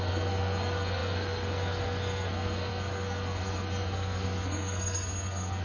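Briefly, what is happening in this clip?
Steady low hum of a Tobu 500 series Revaty electric train standing at the platform, its onboard equipment running.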